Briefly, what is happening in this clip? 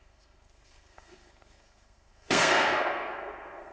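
A single gunshot fired to test a dog's reaction to gunfire.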